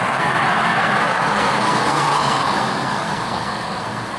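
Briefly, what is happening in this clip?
Street traffic: two cars pass one after the other, each swelling and fading.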